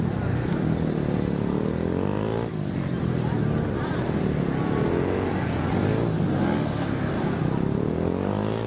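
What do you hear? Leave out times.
Honda Grom's small single-cylinder four-stroke engine revving up and down again and again as the bike accelerates and brakes between tight cone turns.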